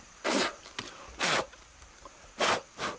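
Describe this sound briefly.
Hands digging and tearing through dry, rotten palm-trunk fibre: a constant light crackle and rustle, with about seven short, louder rasping rips spread through.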